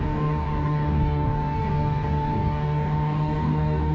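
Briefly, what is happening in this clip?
Polaris snowmobile engine idling.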